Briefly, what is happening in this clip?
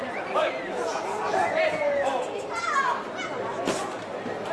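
Crowd of street spectators shouting and calling out, many voices overlapping, with a few sharp knocks among them.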